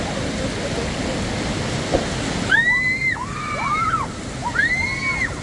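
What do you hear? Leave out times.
White water of a fast mountain stream rushing over rocks, steady throughout.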